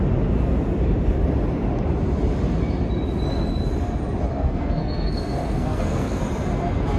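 New York City subway train running along the track with a steady rumble, with two short faint wheel squeals about three and four and a half seconds in.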